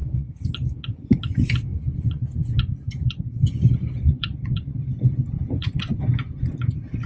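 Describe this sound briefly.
Inside a small hatchback (Hyundai i10) on a rough gravel road: a steady low road and engine rumble, with many small knocks and rattles from the car's body and interior as it jolts over the bumps.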